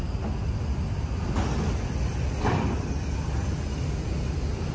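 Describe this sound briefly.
Large coach's diesel engine running with a heavy low rumble as it drives onto a ferry's steel loading ramp.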